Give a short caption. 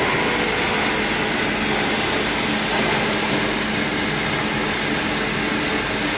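Steady running noise of a plastic extrusion line's machinery, with several steady humming tones.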